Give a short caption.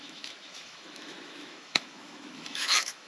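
Hands working a red anodized AN hose-end fitting onto steel-braided PTFE fuel line, making small scraping and rattling handling noises.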